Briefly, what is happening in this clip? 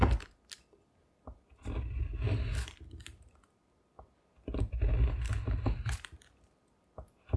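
Chef's knife chopping a bar of chocolate into shavings on a parchment-covered wooden cutting board.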